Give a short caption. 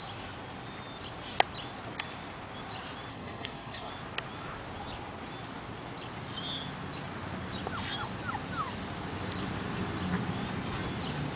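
A puppy whimpering in short, high squeaks that come a few at a time, with small birds chirping in the background.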